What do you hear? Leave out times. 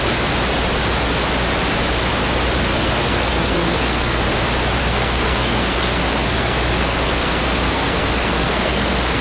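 Loud, steady hiss of static covering the whole recording, with a low hum beneath it and no game sounds standing out.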